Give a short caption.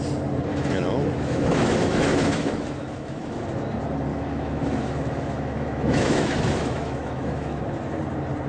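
City bus engine running, heard from inside the bus: its drone shifts in pitch as the bus drives.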